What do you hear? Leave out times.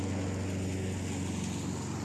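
Walk-behind lawn mower engine running steadily as it is pushed across the grass.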